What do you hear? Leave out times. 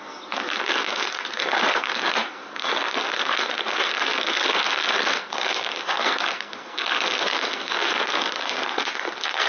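Clear plastic bags crinkling and rustling as they are handled and opened.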